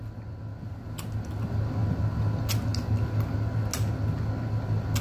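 A person chewing a bite of chocolate close to the microphone, with a few sharp mouth clicks and lip smacks scattered through it.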